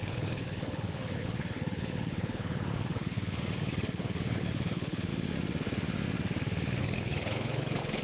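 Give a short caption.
Three Tillotson 212 small single-cylinder engines of a three-engine mini bike running under throttle.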